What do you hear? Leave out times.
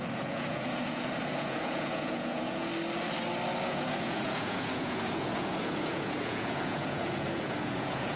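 Engines of a pack of street stock race cars running on a dirt oval, several at once, their pitch rising and falling as cars rev and pass by.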